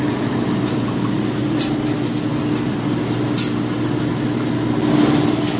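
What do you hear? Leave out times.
Diesel engine of a rice combine harvester running at a steady drone.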